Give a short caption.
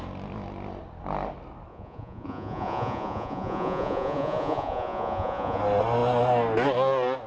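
Off-road motorcycle engines revving and dropping back, their pitch rising and falling, loudest in three spells.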